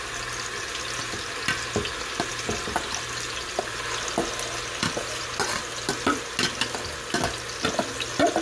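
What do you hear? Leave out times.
Chopped red onions sizzling in hot cooking oil in a stainless steel pot, with a metal spoon clinking and scraping against the steel bowl and pot as they are tipped in and stirred.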